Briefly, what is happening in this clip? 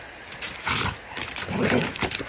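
Two Akita dogs play-fighting on leashes: bouts of scuffling paws on asphalt and play growling, four short bouts with quiet pauses between.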